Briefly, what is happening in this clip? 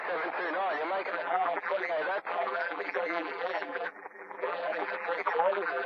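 Men's voices coming in over a two-way radio receiver, thin and band-limited.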